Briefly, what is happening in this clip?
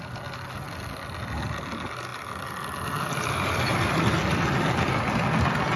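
Model railway locomotive and coaches running past on the track.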